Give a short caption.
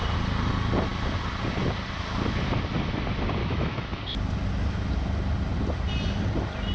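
Auto-rickshaw (tuk-tuk) engine running steadily while driving, with road and wind noise, heard from the passenger seat.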